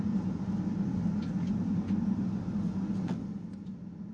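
Cabin noise inside a Boeing 757-200 taxiing: the steady low hum of the running engines with rumble from the wheels over the taxiway and a few faint clicks. The noise eases slightly near the end.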